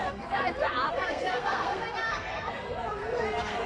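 Several voices talking and calling out at once, overlapping chatter from people at the side of a youth football pitch.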